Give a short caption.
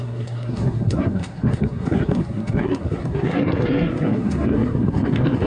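Yacht halyards and rigging clinking and knocking irregularly against aluminium masts in the wind, many sharp taps over a low wind rumble on the microphone.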